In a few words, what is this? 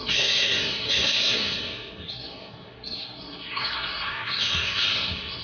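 budgie chick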